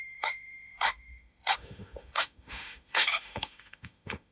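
Toothbrush scrubbing teeth: a quick run of short brushing strokes that thins out after about half a second into scattered scrapes and clicks. A thin steady high beep runs under the first second and a half.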